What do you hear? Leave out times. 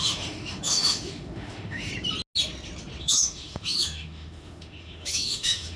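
Many caged budgerigars chirping without pause.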